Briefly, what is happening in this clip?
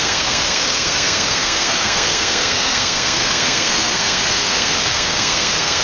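Loud, steady static hiss spread evenly across all pitches.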